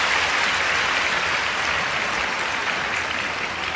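Arena audience applauding, a dense steady clapping that slowly dies down.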